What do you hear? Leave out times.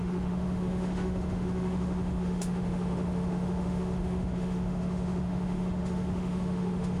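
Fishing boat's engine running steadily under way, a loud, unchanging drone. A few faint knocks and clatter sound over it.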